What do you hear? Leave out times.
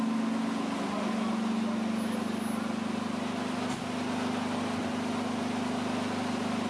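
A 2021 Seagrave Attacker fire engine's diesel engine idling with a steady, even hum.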